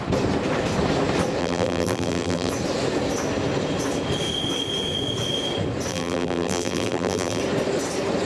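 Steam-hauled passenger carriage rolling along the track, its wheels rumbling on the rails. Midway a steady high wheel squeal sounds for about a second and a half as the train takes a curve, followed by shorter, fainter squeals.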